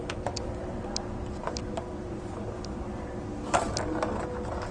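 Kitten pawing at a plastic ball-in-track cat toy: scattered light clicks and taps of paw and ball on the plastic track, with one louder clatter about three and a half seconds in. Underneath is a steady low background hum.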